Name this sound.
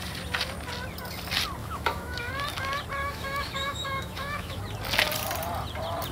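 chicken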